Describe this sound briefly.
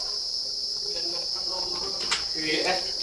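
Crickets chirring in a steady high-pitched trill.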